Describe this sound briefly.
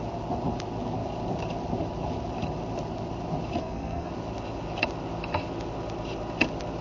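Playing cards being dealt one by one onto piles on a wooden table.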